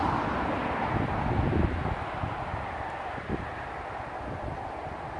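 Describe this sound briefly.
Distant engine noise swelling and fading several times.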